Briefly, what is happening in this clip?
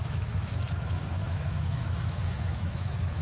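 Steady high-pitched drone of insects, with a constant low rumble underneath.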